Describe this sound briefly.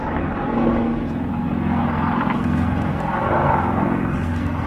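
Sukhoi Su-31M aerobatic plane in display flight. Its nine-cylinder radial engine and propeller change pitch as the power is varied through the manoeuvres.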